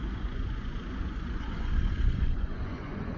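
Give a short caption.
Street traffic.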